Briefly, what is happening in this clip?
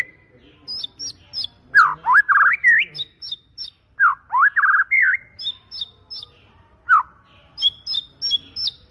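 White-rumped shama (murai batu) singing loudly and continuously.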